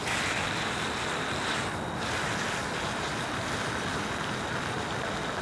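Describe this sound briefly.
Meat frying in hot oil in a frying pan.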